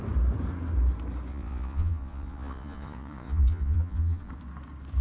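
Irregular puffs of air buffeting the microphone as low thuds, about seven in a few seconds, from a charcoal barbecue grill's coals being fanned with a flat board.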